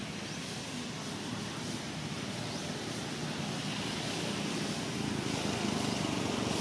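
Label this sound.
vehicle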